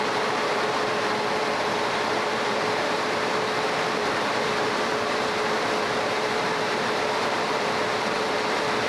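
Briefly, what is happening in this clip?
Laser cutter running while it engraves a tile: an even fan-like hiss with a constant hum underneath, unchanging throughout.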